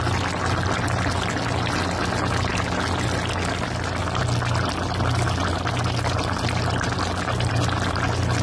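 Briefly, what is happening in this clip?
Ginataang chicken, chicken in coconut milk, bubbling steadily as it simmers in a pan, with a steady low hum underneath.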